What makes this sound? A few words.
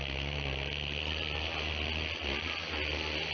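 machine whir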